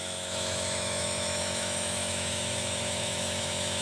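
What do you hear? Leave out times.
Vacuum suction machine of an engine carbon-cleaning rig running steadily while it draws carbon-cleaner fluid out of the engine into its filter canister.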